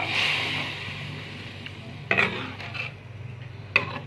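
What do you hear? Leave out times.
A metal spoon stirring watery moong dal in an aluminium pot, knocking and scraping against the pot in irregular clinks.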